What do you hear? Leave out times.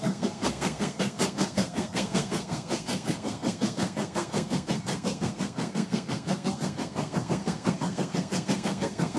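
Steam train running at a steady pace, its chuffing and hiss of steam in a fast, even rhythm that goes on without a break.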